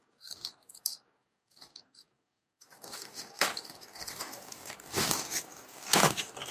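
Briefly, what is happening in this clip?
Plastic mailer bag and inner plastic wrap crinkling and tearing as they are pulled open by hand, in irregular bursts with short pauses.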